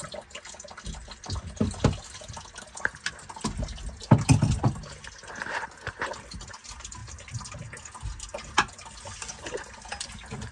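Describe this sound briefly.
Water draining from the drain-plug hole on a PCM marine engine's water pump, emptying the cooling water for winter.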